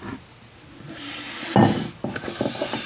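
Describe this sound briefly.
Knocking and clattering of hard objects being handled: a few separate knocks.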